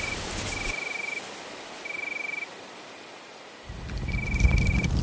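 An insect singing faintly in short, evenly pitched trills, five of them, each about half a second long and spaced about a second apart. A low rumble rises from about three and a half seconds in.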